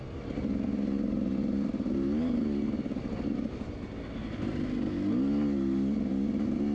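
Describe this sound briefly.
Dirt bike engine running on a trail ride, revs rising and falling again and again as the rider opens and closes the throttle.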